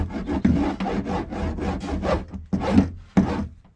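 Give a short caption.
A hand roller rubbing and pressing foil-faced butyl sound-deadening mat onto a car door's inner sheet-metal panel, in rasping strokes with short pauses.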